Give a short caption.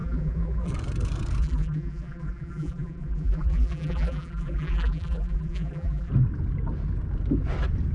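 Steady low rumble of a boat's outboard motor idling, mixed with wind on the microphone.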